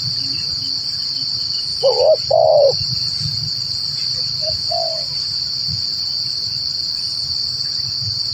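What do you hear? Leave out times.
Spotted dove (tekukur) cooing.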